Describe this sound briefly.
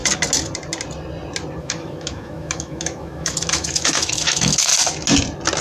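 A large plastic toy cannon and a steel tape measure being handled.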